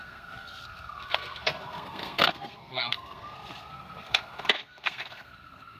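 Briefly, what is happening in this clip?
A distant emergency-vehicle siren wailing slowly up and down, with several sharp clacks of skateboards on the concrete steps.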